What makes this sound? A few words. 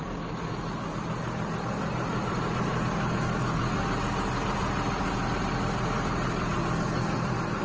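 tractor engine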